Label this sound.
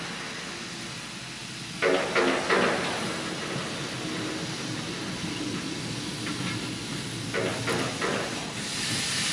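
steam locomotive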